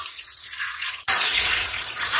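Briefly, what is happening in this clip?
Home kitchen sounds: a utensil stirring and clinking against pots and dishes.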